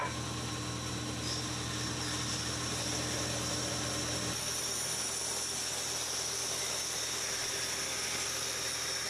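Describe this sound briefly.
Old 36-inch Oliver bandsaw running with a steady hum while its blade cuts through a thick wooden board, in several cuts that change abruptly.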